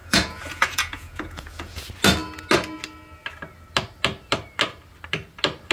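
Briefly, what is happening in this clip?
Hammer beating on a bolt used as a drift to drive a motorcycle's rear axle back through the wheel hub. A few heavy blows.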